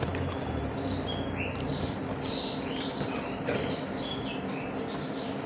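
Small birds chirping repeatedly over a steady low hum, with a single sharp click about three and a half seconds in.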